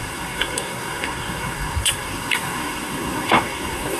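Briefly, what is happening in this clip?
Scattered sharp metallic clicks and taps of a socket wrench turning and seating the 10 mm clutch spring bolts on a motorcycle clutch pressure plate. The bolts are being tightened fully by hand.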